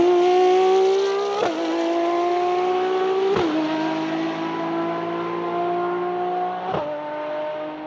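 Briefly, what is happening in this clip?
Ferrari FXX K Evo's hybrid V12 accelerating hard out of a corner and pulling away. Its pitch climbs through the gears.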